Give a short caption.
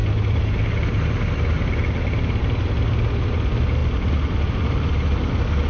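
Motorcycle riding in traffic, its engine and the wind making a steady rumble.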